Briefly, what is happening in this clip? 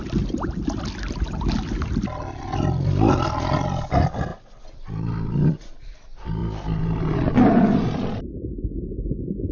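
Tiger growling and roaring: a low rumbling growl throughout.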